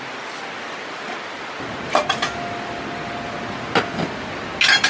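Metal camping cookware being unpacked and set down: a sharp clink about two seconds in that rings on as a steady tone for over a second, then another knock and a short cluster of clinks near the end.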